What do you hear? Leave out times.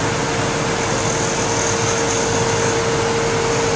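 Wood lathe running at speed with a steady whine, while the wing of a spindle gouge cuts a tiny chamfer on the edge of the spinning wooden disc.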